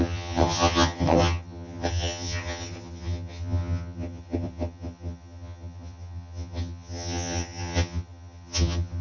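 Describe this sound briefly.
Paperboard Apple Watch Series 7 packaging being handled and opened: irregular sliding, scraping and rustling of cardboard in short clusters, with a few sharp taps and clicks.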